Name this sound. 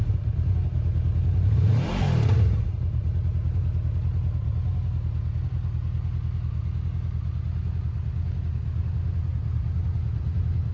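motorcycle engine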